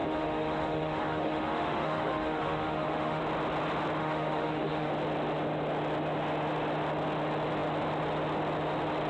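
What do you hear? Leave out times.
Electric motor and propeller of a fixed-wing FPV model plane running steadily under heavy wind rush, heard through the plane's onboard microphone.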